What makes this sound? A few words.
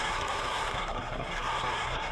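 drill press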